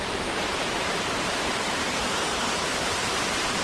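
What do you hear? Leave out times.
Steady rushing of a waterfall cascading down a rock face, growing slightly louder over time.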